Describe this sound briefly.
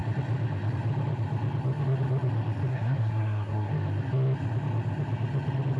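Miniature sound-system rig playing at full volume, a loud, steady low rumble heavy in bass with no clear beat.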